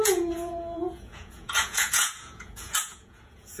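A man's voice holds one drawn-out admiring note for about a second. Then come a few sharp clicks, the loudest close together about two seconds in and one more near three seconds, as a new Extar 556 AR pistol is lifted from its box and handled.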